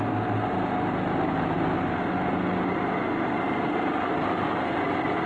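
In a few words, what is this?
ATV engine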